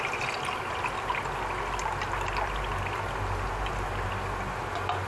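Brine trickling and pouring from a tipped-up can of mackerel into a bowl, with one short tap about four and a half seconds in.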